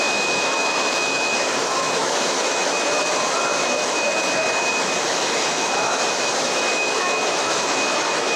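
A steady whooshing machine noise with a thin high-pitched whine over it; the whine cuts off near the end.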